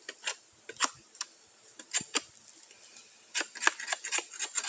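A Timber Wolf ClaimStaker bowie knife's stainless clip-point blade chiseling bark off a stick in short strokes: a string of sharp, irregular cuts and scrapes that come faster about three and a half seconds in.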